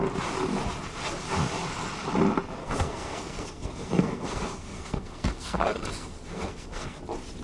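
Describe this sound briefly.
A large car-wash sponge soaked in soapy water and foaming powder cleanser being squeezed by gloved hands.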